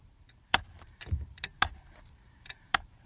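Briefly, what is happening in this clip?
Irregular sharp clicks and knocks of hands handling a car's disassembled steering intermediate shaft and its splined joint. About half a dozen are louder than the rest.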